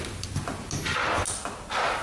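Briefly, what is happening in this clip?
A screwdriver and an old motorcycle carburettor being handled on a workbench: scattered small metallic clicks, scrapes and knocks.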